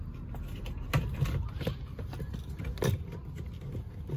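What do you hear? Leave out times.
Hard plastic fuel-line fittings and the fuel pump module being handled at the fuel tank opening, giving scattered sharp clicks and knocks.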